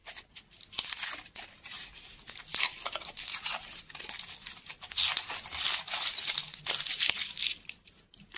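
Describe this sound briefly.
Foil wrapper of a Kinder Surprise chocolate egg crinkling and tearing as it is peeled off by hand. It comes in bursts.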